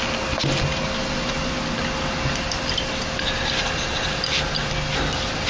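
Handling noise from a stop-leak can and its charging hose: one knock about half a second in, then faint scattered clicks and taps, over a faint steady hum.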